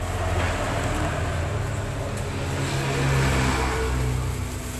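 A motor vehicle's engine running as it passes. The sound swells to its loudest about three and a half seconds in, then eases off.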